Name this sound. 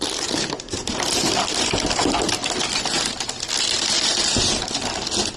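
plastic bag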